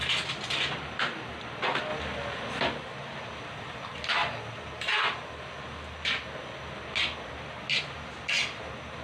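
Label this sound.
wok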